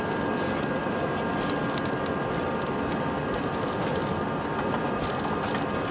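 Airliner jet engines at takeoff thrust heard inside the cabin during the takeoff roll. A steady rush of noise carries several whining tones held level, with faint ticks and rattles as the wheels run along the runway.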